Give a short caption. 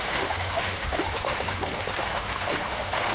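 Water trickling and splashing.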